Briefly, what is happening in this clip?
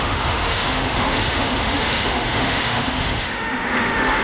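HG/S class 2-8-0 superheated broad-gauge steam locomotive working hard, its exhaust beats running as a steady rhythm.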